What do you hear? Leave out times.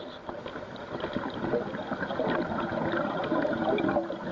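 Scuba breathing through a regulator, heard underwater.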